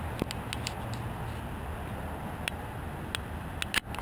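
Steady outdoor background rumble, like distant traffic, with a handful of sharp clicks and clacks scattered through it. The loudest are two close together near the end.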